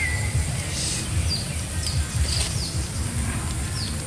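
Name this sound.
bird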